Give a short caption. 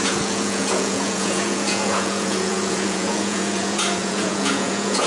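Steady electric hum of aquarium equipment over a constant hiss.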